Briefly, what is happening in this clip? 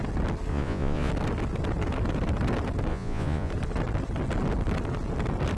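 Wind buffeting the microphone over the steady running rumble of a passenger train moving at speed, heard from on board.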